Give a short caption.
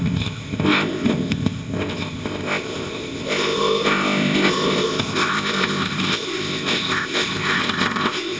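Dirt bike engines revving up and down in repeated blips as the bikes ride slowly in a group.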